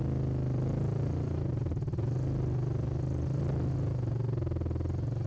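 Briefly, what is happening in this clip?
Yamaha Rhino side-by-side's engine running at low trail speed, the revs rising and falling as it crawls over rough ground, with the machine rattling.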